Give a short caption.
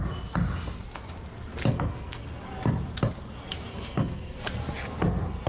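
A butcher's knife chopping goat meat against a round wooden chopping block.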